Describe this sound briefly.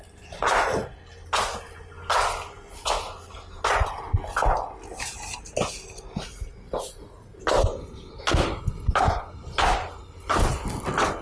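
Footsteps, about fifteen to twenty evenly paced steps, coming down a staircase and across a hard tiled floor.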